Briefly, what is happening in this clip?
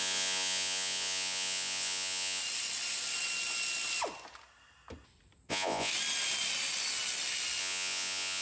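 Cordless power ratchet with an extension and 12mm socket running out intake manifold bolts.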